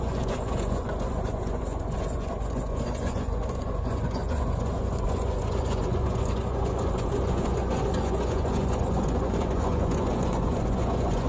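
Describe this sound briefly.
Tractor running under load with a rear-mounted rotary tiller churning through dry soil: a steady mechanical rumble and rattle with many small knocks.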